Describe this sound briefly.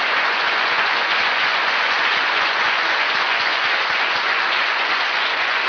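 Audience applause.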